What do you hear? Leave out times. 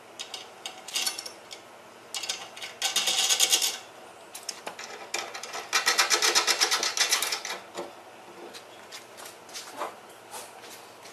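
Nuts being run onto the bolts of a steel receiver-hitch plate: a hand ratchet clicks in short spells with clinks of metal.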